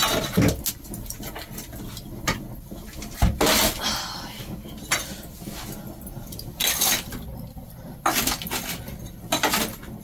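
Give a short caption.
Irregular clinks and knocks of a metal cooking pot and utensils being handled at a wood fire.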